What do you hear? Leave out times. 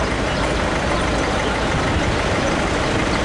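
Steady street traffic noise, with a large vehicle's engine running close by.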